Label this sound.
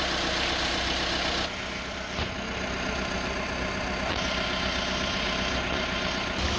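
engine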